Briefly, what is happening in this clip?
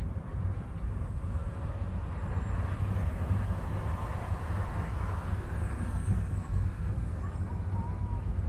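Steady low rumble of engine and road noise inside a moving car's cabin at highway speed.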